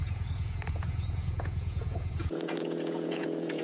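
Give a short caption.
Knife cutting into a cucumber held in the hand: a scatter of small crisp cuts.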